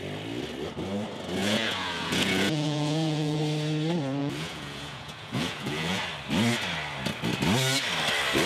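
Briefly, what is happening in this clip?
The fuel-injected 300cc two-stroke engine of a 2022 KTM 300 XC-W TPI dirt bike, revving hard and rising and falling in pitch as it is ridden past several times.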